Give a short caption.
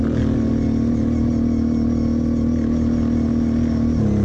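Kawasaki KFX 700 V-Force quad's V-twin engine running under throttle, heard from the rider's seat.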